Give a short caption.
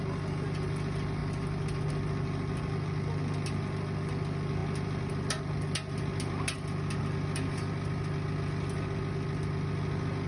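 Cotton candy machine running, its spinning head's motor giving a steady hum, with a few faint ticks over it.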